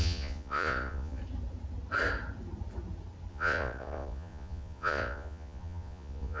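A woman breathing faintly while holding a side-lying Pilates leg lift, in short breaths about every second and a half, over a low steady room hum.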